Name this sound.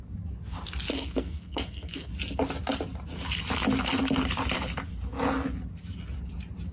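noodle cup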